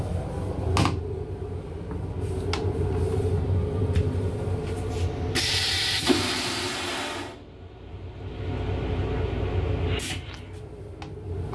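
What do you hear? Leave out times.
Steady low rumble of a moving M8 commuter railcar heard from inside its restroom, with scattered clicks and knocks.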